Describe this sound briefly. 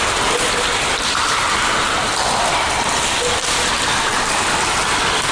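Water dripping in a cave: drops falling irregularly into pooled water, each a short plink at a different pitch, over a steady hiss.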